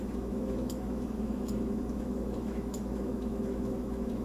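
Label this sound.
computer mouse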